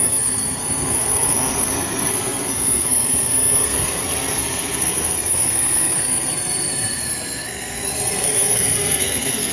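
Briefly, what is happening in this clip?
Kingtech K210 G4 model turbine engine of a large radio-controlled BAE Hawk jet running at low power while taxiing.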